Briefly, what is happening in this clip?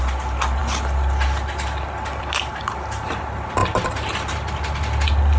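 Close-up eating sounds of Chinese takeout: chewing and mouth noises with scattered clicks and scrapes of a plastic fork in a styrofoam container.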